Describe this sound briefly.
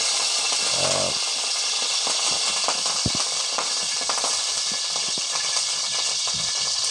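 Cooking oil heating in a wok: a steady sizzling hiss with many small scattered crackles.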